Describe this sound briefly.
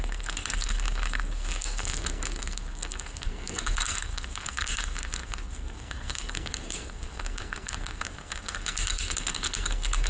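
Plastic cling film crinkling and rustling under gloved hands and a tattoo machine, with frequent light clicks and a few sharper taps scattered through.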